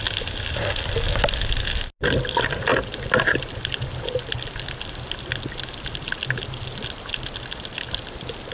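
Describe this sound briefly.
Underwater sound picked up by a camera in a waterproof housing during a night dive.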